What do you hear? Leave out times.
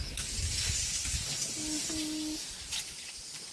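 Steady high hiss of food sizzling in a cooking pan.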